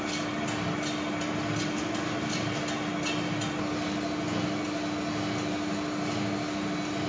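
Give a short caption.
Mazak conventional lathe running under load with a steady hum, its tool turning the crown on the rim of a large spoked flat-belt pulley.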